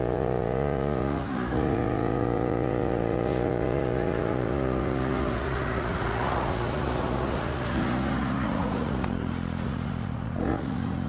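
Honda Pop 110i's small single-cylinder four-stroke engine running under way, loud through an aftermarket exhaust with the air filter removed. Its pitch breaks and climbs again about one and a half seconds in and again near the end.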